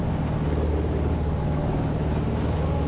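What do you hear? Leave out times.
Crab potting boat's engine running steadily under way, with propeller wash churning off the stern and the odd light knock.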